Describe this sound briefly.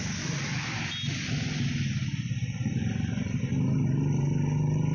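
Road traffic passing on wet asphalt.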